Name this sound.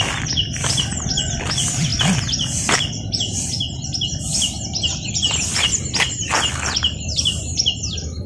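bird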